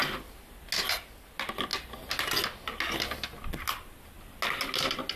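Handling noise: irregular light clicks and short rustles, with no steady rhythm.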